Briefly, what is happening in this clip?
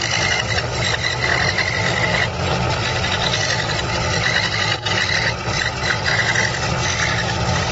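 Scroll saw running, its fine blade cutting thin scrap wood: a steady buzz of motor and blade with a low hum.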